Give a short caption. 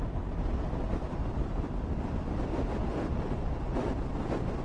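Steady, heavy wind rumble on the microphone of a Honda CBR650R motorcycle being ridden at road speed, with vehicle noise mixed in underneath.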